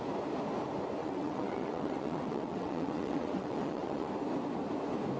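Running noise of the Shin-Keisei 500-series electric car 504, an old nose-suspended-motor (tsurikake) train, heard from the cab while under way: a steady rumble of traction motors, gearing and wheels on rail.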